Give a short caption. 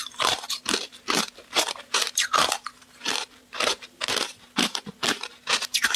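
Hard ice cubes being bitten and chewed close to a clip-on microphone.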